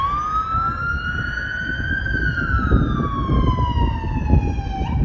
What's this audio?
Sound effects > Vehicles
VEHSirn-Samsung Galaxy Smartphone Police Siren, Going Off Nicholas Judy TDC
A police siren going off.
ambulance, fire-truck, going-off, off, Phone-recording, sounding-off